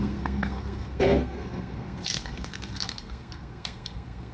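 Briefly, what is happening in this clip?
Small clear plastic bags crinkling as they are handled on a table.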